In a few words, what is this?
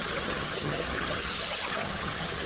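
wading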